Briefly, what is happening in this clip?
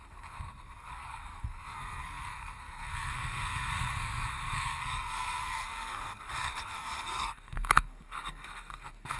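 Rumbling, rustling handling noise from an action camera that is picked up, moved and set back down on a wooden floor, with a few sharp knocks.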